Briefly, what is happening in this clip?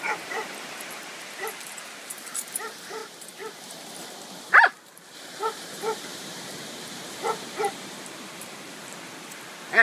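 A dog yipping and barking again and again in short calls, over the steady hiss of the surf.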